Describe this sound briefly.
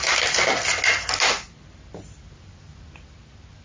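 Hard plastic paint pot handled.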